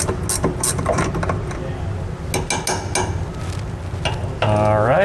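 Ratcheting wrench clicking as it backs a corroded nut off the jounce bumper stud: quick sharp clicks through the first second and another short run about three seconds in.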